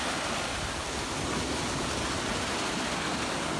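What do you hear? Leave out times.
Small waves breaking and washing up a sandy beach.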